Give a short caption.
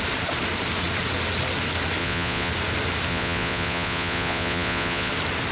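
Pond spray fountain splashing: a steady, even rush of falling water.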